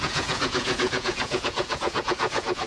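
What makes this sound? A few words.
steam locomotive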